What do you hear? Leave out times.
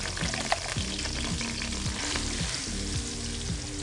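Blended spice paste sizzling as it is sautéed in hot oil in a wok, stirred with a wooden spatula that scrapes and taps the pan now and then.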